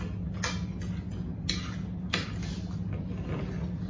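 Cutlery clicking against dinner plates during a meal: four or so light, sharp clicks spread over the first two and a half seconds, over a steady low hum.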